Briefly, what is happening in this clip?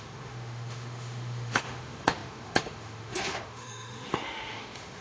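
Butcher's cleaver chopping goat meat: about seven sharp, irregularly spaced chops over a steady low hum.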